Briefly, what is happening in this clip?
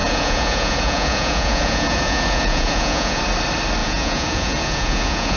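Jet fighter engines running steadily, a loud even rush of noise with a high whine held at one pitch throughout.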